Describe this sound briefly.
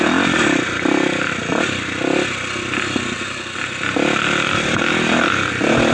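Kawasaki dirt bike's single-cylinder engine revving up and down over and over as the throttle is worked on a rough trail, with clattering from the bike over bumps.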